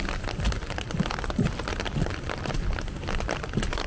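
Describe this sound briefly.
Steady rain falling, with a dense spray of small drop hits.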